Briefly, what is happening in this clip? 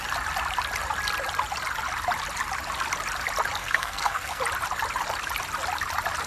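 River water flowing steadily, with many small splashes and trickles through it.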